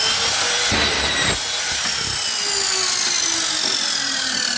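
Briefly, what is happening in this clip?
Miter saw cutting square aluminium profiles.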